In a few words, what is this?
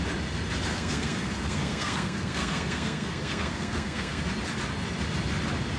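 freight train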